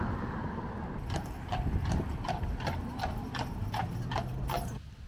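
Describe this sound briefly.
A horse's hooves clip-clopping on pavement.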